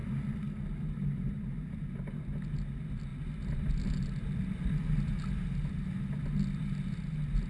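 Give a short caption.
Off-road vehicle's engine running as it drives slowly along a muddy track, its note rising and falling with the throttle.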